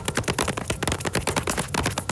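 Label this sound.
fingernail tapping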